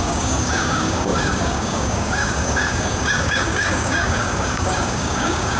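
A bird calling in a series of about eight short notes that rise and fall, spaced unevenly and closer together toward the middle, stopping a little past the middle. A faint steady high-pitched tone runs underneath.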